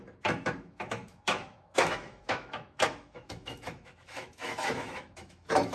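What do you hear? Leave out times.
Steel transmission crossmember of a 1988–98 Chevy C1500 being wrestled out of the frame.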